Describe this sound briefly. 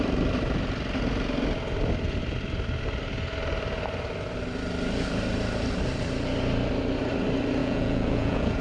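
BMW G 310 GS single-cylinder engine running as the motorcycle rides along a rough dirt track, its note rising and falling several times with throttle and gear changes, over a steady rush of wind and road noise.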